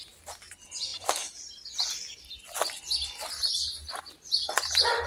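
Small birds chirping repeatedly, with a few sharp clicks in between.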